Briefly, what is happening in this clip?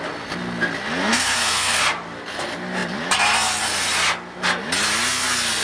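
Gas-powered rescue saw cutting through a car's roof posts: the engine revs up and down again and again, with loud stretches of blade grinding through metal.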